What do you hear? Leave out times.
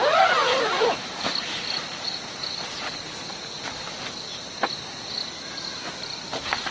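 Outdoor campsite ambience with steady high pulsing insect chirping.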